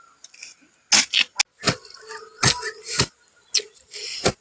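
A machete chopping at the base of bamboo shoots: a run of about seven or eight sharp, short chops at uneven intervals, starting about a second in, with dry leaf litter rustling near the end.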